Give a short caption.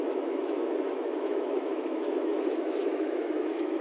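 Steady road and engine noise heard from inside a moving car's cabin.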